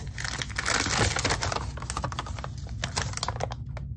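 Paper invoice being handled: a quick run of rustles and small crisp clicks, densest about a second in, then sparser, stopping shortly before the end.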